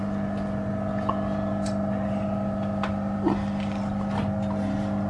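Electric patient hoist motor humming steadily as it lifts a child in a sling out of a wheelchair, then cutting off suddenly near the end, with a few faint clicks.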